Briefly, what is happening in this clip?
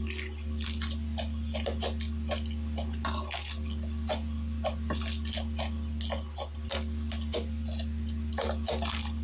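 Hands squeezing and kneading a pink slime with foam beads and whole eggs pressed into it.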